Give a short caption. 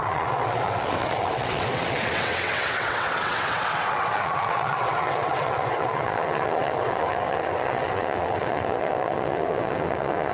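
Red Arrows BAE Hawk T1 jets' Rolls-Royce Turbomeca Adour turbofan engines running at takeoff power as a formation rolls down the runway and climbs away.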